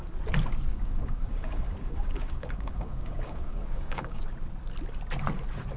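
Wind rumbling on the microphone and water slapping the hull of a small boat drifting at sea, with a few brief knocks about half a second in and again near the end.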